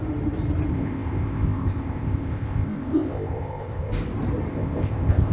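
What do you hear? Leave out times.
Inside a moving city transit bus.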